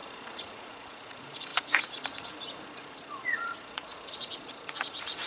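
Small birds chirping in short high notes and brief sliding calls. A few sharp clicks stand out about two seconds in.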